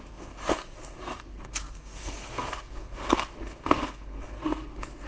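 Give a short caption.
Close-miked bites into spoonfuls of fine, powdery ice.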